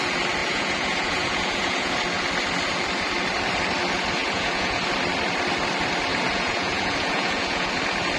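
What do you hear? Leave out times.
Band sawmill running steadily: a continuous mechanical drone with several held, even tones and no change in load.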